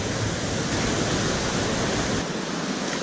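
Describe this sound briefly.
Whitewater rapids rushing steadily close to the water, a river running high on a 10 cumec dam release.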